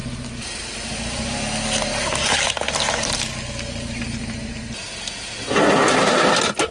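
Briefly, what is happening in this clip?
A car idling as its tyre rolls slowly over plastic and paper objects on asphalt, with scattered cracks and crunches as they break.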